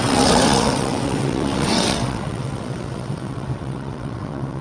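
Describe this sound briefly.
Road and engine noise inside a moving car, with an oncoming truck passing close by.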